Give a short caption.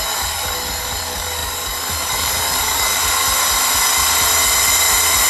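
Model vertical reversing steam engine, built to Elmer Verburg's design #38, running on steam from a small gas-fired vertical boiler: a steady mechanical running sound with a rapid low pulsing.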